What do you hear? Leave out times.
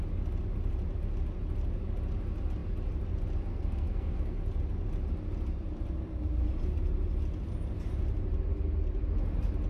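Volvo B7TL double-decker bus under way, heard from inside the saloon: a steady low rumble from its Volvo D7C straight-six diesel.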